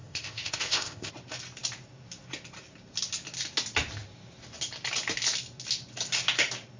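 The thin plastic bags around Epson ink cartridges are being handled and opened, crinkling and crackling in several separate bursts.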